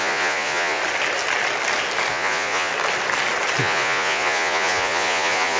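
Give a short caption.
Congregation applauding with sustained clapping.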